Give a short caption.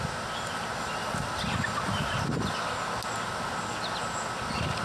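Outdoor ambience: small birds chirping faintly and briefly, over a low, uneven rumble and a faint steady hum.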